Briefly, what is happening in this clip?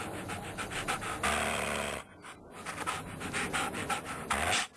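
Puppy panting in quick, faint breaths.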